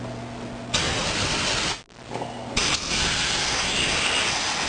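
Compressed-air blow gun blowing into the passages of a Rochester carburetor body to clear out tapping debris. A hiss of about a second comes about a second in, then a longer blast starts near the three-second mark.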